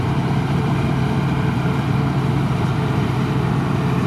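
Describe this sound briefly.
New Holland TX65 Plus combine harvester at work harvesting barley: its engine and threshing machinery running with a steady drone and whir.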